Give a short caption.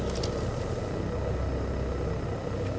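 A steady low rumbling drone with a held tone above it, unbroken throughout: an ominous suspense underscore.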